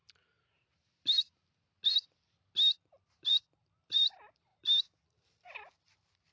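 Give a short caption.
Grey francolin calling.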